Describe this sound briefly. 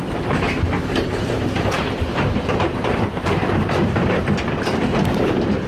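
Hail and heavy rain pounding on a house, heard from indoors: a loud, dense, steady clatter of countless small hits over a rushing roar.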